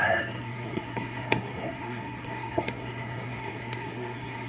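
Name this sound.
rooster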